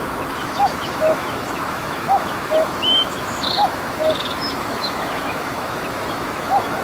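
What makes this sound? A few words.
cuckoo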